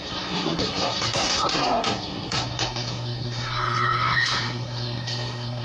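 A young girl's voice calling out in short sliding sounds, with three sharp taps about half a second apart early on, over a steady low hum.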